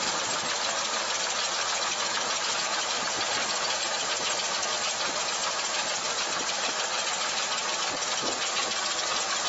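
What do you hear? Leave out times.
Kubota KL tractor's diesel engine running steadily as it pulls a twin rotary rake gathering rice straw, under a continuous hiss.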